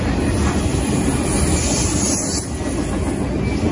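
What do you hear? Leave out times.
Intermodal freight cars of a Norfolk Southern train, carrying highway trailers and double-stack containers, rolling past at speed. Their steel wheels make a steady, continuous noise on the rails.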